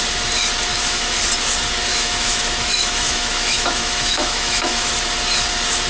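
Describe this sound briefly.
Hand tap cutting 10-32 threads dry, without cutting fluid, into an AR-15 lower receiver, turned by a tap wrench.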